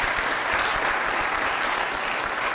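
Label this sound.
audience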